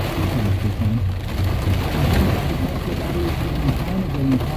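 Heavy rain pattering on a car's windshield and roof, heard from inside the cabin, with a steady low hum of the car underneath.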